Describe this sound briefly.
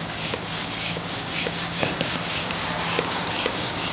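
Sand shifting and crumbling against a pink balloon half-buried in it.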